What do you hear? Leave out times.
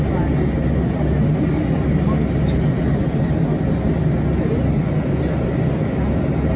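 Steady low engine rumble with a faint steady high whine, heard from behind glass, with indistinct voices in the background.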